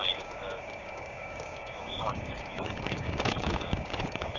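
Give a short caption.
An amateur radio transceiver's speaker receiving on HF, with garbled sideband voices and keyed Morse code tones, heard over the bicycle's riding noise.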